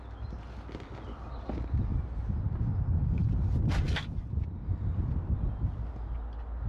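A metal garden shovel scrapes into a heap of crumbly homemade compost, and the shovelful is tipped into a fabric grow bag, where it lands with a coarse rustle. There is a sharp click about halfway through.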